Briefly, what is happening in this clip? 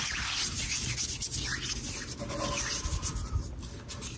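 A square sheet of origami paper being folded by hand, its creases pressed and rubbed with the fingers: soft, irregular rustling and rubbing.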